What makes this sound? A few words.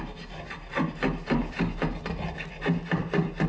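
spokeshave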